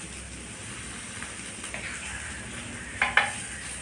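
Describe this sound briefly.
Marinated chicken on skewers sizzling over hot charcoal in a small grill.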